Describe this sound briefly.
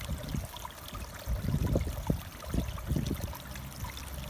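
Shallow ditch stream trickling, over an uneven low rumble.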